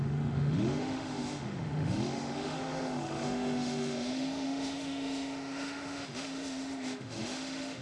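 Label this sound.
truck engine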